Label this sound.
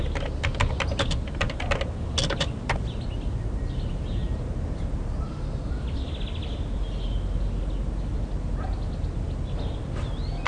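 clicking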